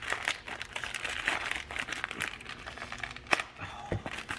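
Plastic shipping bag crinkling and rustling as it is handled and pulled open by hand, with one sharp click a little over three seconds in.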